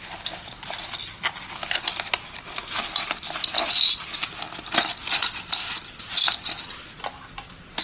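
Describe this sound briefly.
Close-up handling sounds of a portable door lock being unboxed: a cardboard box opened and tapped, a fabric drawstring pouch rustling, and sharp metallic clinks of the lock's steel plate and chain. The clicks and rustles come in quick irregular bursts.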